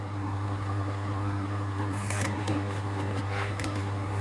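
Tarot cards being handled and shuffled in the hands: a few faint soft rustles and flicks, mostly in the second half, over a steady low hum.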